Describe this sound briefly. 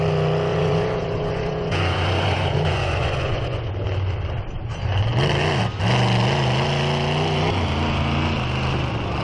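Mega truck engines revving hard, their pitch climbing and dropping again and again as the trucks throttle through a dirt obstacle course.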